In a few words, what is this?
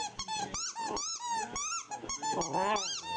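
squeaky toy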